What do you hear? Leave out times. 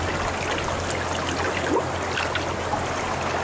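Steady, low rush of water running over shoreline rocks.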